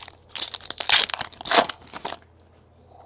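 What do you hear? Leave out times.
Plastic Donruss baseball card pack wrappers crinkling and being torn open, with cards handled and shuffled between.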